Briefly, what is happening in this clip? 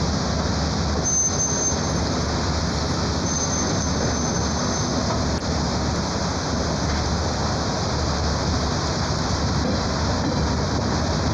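Passenger train heard from on board while running in rain: a steady rumble of wheels on rail.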